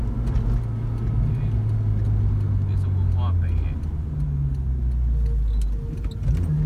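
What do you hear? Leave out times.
Acura RSX Type S (DC5) K20A 2.0-litre four-cylinder with an aftermarket exhaust, heard from inside the cabin while driving.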